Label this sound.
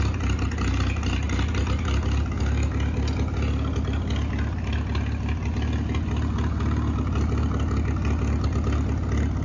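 tractor engine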